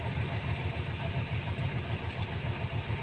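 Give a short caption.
An engine idling steadily throughout, with a few sharp metallic clicks from an Allen key working the bolts of a tractor engine's main-seal plate.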